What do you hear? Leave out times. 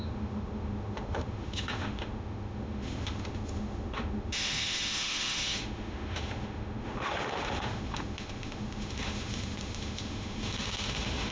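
Kitchen food-prep handling: plastic containers and utensils set down and moved on a countertop, with scattered clicks and knocks.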